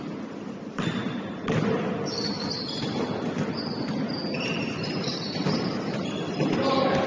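Basketball game play on a gym court: a ball bouncing, and many short high-pitched sneaker squeaks on the hardwood from about two seconds in.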